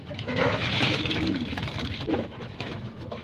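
Racing pigeons cooing several times, low and rolling, with a louder burst of rustling noise about half a second in.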